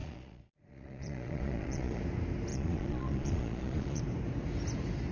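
Steady outdoor background noise by a river, with a faint short high chirp repeating about every three-quarters of a second. The sound drops out briefly just under a second in.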